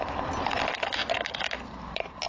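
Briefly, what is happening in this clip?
Camera handling noise: fingers and fabric rubbing, scratching and knocking against the camera, heard as irregular clicks and crackles.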